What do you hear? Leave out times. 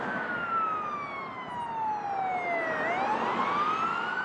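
Fire engine siren on a slow wail.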